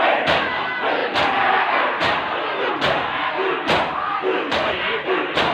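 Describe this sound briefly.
Crowd of Shia mourners doing matam, beating their chests with open hands in unison.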